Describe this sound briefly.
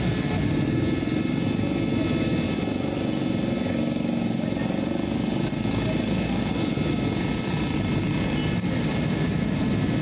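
A motor running steadily, a low hum with a few thin, high whining tones held over it.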